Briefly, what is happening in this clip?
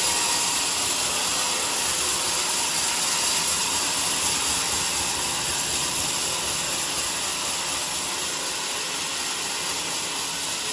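Band sawmill blade sawing lengthwise through a large joar log, a steady hissing cut with the machine running underneath.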